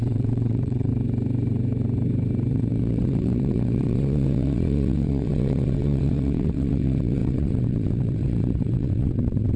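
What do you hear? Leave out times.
Honda Rancher 420 ATV's single-cylinder four-stroke engine running under way.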